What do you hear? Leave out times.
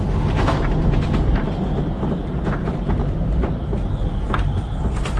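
Hurricane-force wind blowing hard and buffeting the microphone.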